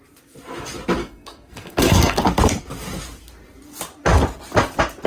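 Cardboard parcels being handled and set down: a run of thuds and knocks, loudest about two seconds in and again in a quick cluster near the end.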